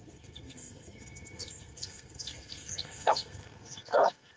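Chicks peeping in many short, high cheeps around their broody mother hen, who gives two short, louder, lower clucks near the end, about a second apart.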